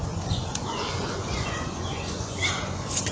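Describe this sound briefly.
A few short bird chirps over a low rumble of wind and phone-handling noise, with scattered light clicks.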